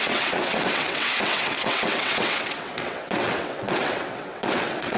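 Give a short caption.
A 200-shot compound fireworks cake firing.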